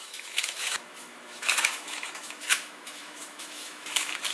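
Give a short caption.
Kitchen clatter: dishes and utensils knocking and clinking irregularly over a faint steady hum.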